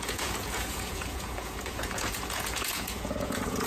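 Plastic bag of frozen broccoli stir-fry crinkling as it is handled and turned over, with the irregular crackle of steaks simmering in teriyaki sauce in a skillet underneath.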